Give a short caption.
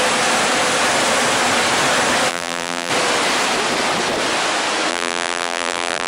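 Steady loud rushing of water churning in a passenger ferry's wake, mixed with wind on the microphone.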